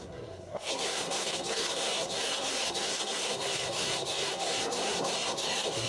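A flat sharpening stone stroked quickly back and forth along a pair of short-track speed-skating blades clamped side by side in a sharpening jig: stone scraping on steel, about four strokes a second, starting about a second in. This is the grinding stage that takes steel off to sharpen the blades.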